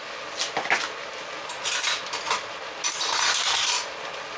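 Metal spoon clinking lightly against kitchenware a few times, then a short rough scraping rustle about three seconds in, like a spoon scooping sugar from a container.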